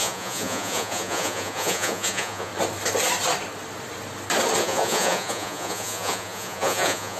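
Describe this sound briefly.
Cardboard action-figure box being opened and its plastic blister tray pulled out: scattered crinkles, rustles and clicks of cardboard and plastic, with a few sharper snaps.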